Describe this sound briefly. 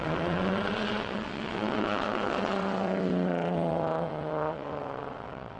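Modified Jaguar F-Type S with a very loud aftermarket exhaust accelerating past.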